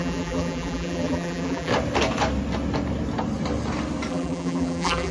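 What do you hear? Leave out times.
Mini excavator's diesel engine running steadily while it digs a trench.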